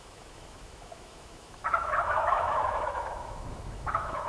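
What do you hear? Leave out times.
Eastern wild turkey gobbler gobbling.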